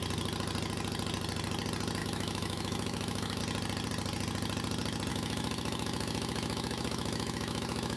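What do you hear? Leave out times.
Harley-Davidson Iron 883's V-twin running through new Vance & Hines Short Shots mufflers.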